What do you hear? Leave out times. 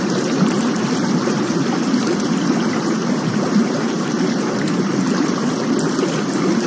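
Steady water ambience: an even rushing hiss with faint, scattered drip-like clicks.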